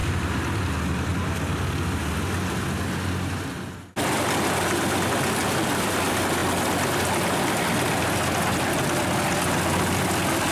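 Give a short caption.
A small farm tractor's engine hums steadily.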